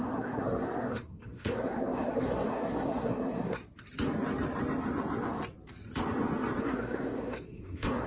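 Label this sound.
butane torch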